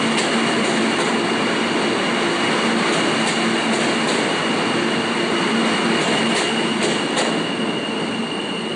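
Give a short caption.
New York City Subway R train pulling out along the platform: a continuous rumble of steel wheels on rail, crossed by many sharp clicks over the rail joints.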